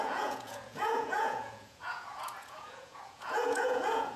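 A dog barking in repeated short bouts, roughly one bout a second, some bouts doubled.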